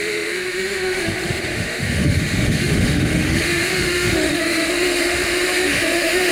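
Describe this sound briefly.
DJI Mavic quadcopter's propellers humming steadily as it descends to land, growing louder as it comes closer.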